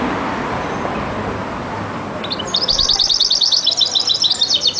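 Caged goldfinch × canary mule singing a fast, rapid trill of repeated high notes that starts about halfway through and stops just before the end, over a faint steady rush that fades in the first half.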